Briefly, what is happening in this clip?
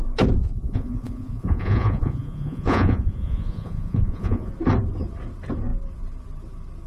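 Sharp knocks and clicks of handling inside the open cockpit of a stationary Opel Speedster, over a low steady rumble.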